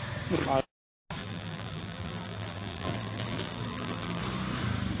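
Steady low motor hum, like an engine running nearby, broken by half a second of silence about half a second in. Just before the silence there is a short rising squeal.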